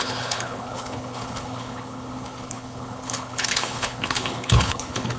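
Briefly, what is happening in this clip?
Scattered small clicks, taps and plastic rattles as the casing of a Sony Hi8 camcorder is taken apart with a small screwdriver.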